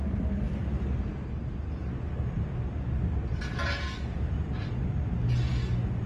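Tow truck engine running at idle, a steady low rumble, with two short hisses about four and six seconds in. The engine note grows louder near the end.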